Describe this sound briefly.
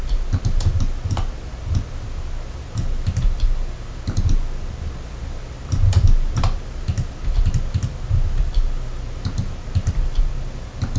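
Irregular clicks of a computer mouse and keyboard, the G key pressed again and again to grab and move mesh vertices, over a low steady hum.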